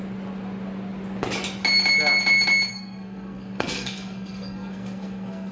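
A sharp knock, then about a second of bright, high-pitched metallic ringing, and a second knock a couple of seconds later, over a steady low hum.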